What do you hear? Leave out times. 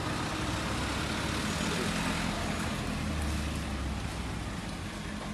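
Road traffic noise with a motor vehicle engine running close by.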